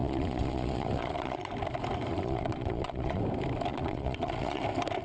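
Mountain bike rattling over a rough woodland trail: a steady rumble of tyres on dirt, with frequent sharp clattering knocks from the jolting bike.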